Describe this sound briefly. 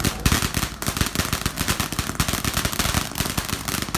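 Ground fountain fireworks spraying sparks with a dense, continuous crackle of rapid pops.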